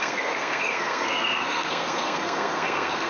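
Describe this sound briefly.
Steady outdoor background noise with small birds chirping on and off, and a few sharp clicks.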